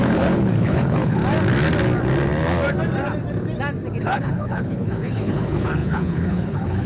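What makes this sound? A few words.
dirt bike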